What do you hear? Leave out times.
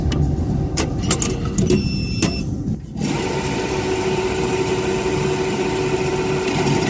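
Cash deposit machine taking in banknotes: a few clicks and a short beep as the notes go into the slot.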